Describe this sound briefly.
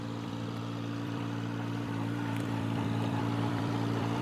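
A John Deere compact tractor engine running steadily.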